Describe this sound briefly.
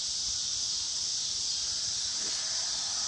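Steady high-pitched chorus of field insects, an unbroken hiss-like trill, with a few faint ticks and rustles from the plants.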